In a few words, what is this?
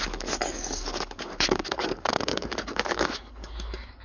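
handling noise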